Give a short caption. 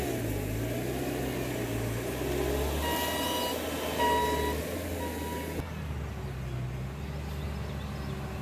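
Bobcat T650 compact track loader's diesel engine working under load as it pushes wet dirt with its bucket.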